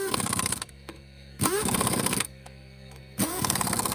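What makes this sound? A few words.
impact wrench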